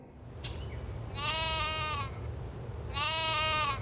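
A sheep bleating twice, two long wavering calls about a second and a half apart.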